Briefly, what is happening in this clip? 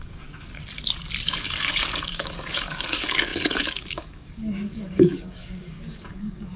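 Water poured from steel vessels splashing and trickling over boiled vermicelli noodles in a steel pan, in two long pours.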